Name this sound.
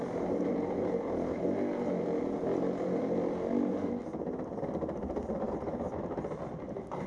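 airport machinery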